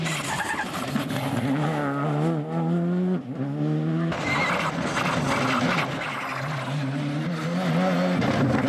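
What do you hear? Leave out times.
Škoda Fabia Rally2 rally car's turbocharged four-cylinder engine revving hard, its pitch climbing and dropping over and over through gear changes, with the tyres sliding and scrabbling on loose gravel.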